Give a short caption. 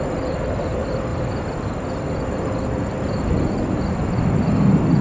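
Steady noise from a jet airliner's engines, a low rumble with no clear pitch.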